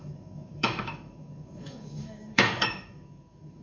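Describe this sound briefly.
Two clattering knocks of a plastic food processor bowl and parts being handled on a stone countertop.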